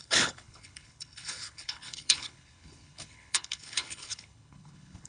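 Light clicks, ticks and rustling of hands working on a motorcycle's battery wiring, taking off the battery wire and handling a connector with a small blade. Irregular sharp clicks, the loudest a little under half a second in and just before three and a half seconds in.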